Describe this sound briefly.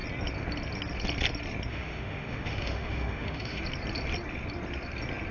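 Steady rumble and hiss of a bicycle rolling along a paved bike path, heard through a bike-mounted action camera, with a few light clinks and rattles from the bike or mount over bumps.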